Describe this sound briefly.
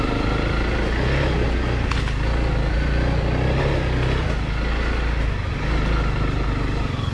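Single-cylinder dual-sport motorcycle engine running steadily while the bike is ridden, with the revs easing briefly a couple of times.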